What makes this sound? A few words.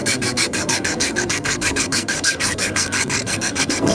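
saw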